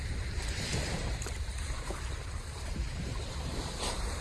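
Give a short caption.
Wind rumbling on the microphone over waves washing on a sandy shore, the wash swelling a few times, with scattered small clicks and cracks.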